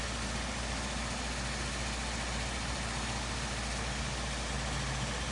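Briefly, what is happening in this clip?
Mister Softee ice cream truck's engine idling while parked, a steady low hum that does not change.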